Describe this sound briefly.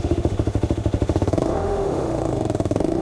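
Dirt bike engine heard up close from the rider's helmet camera, running loudly and revving up and down repeatedly while riding a rough dirt trail.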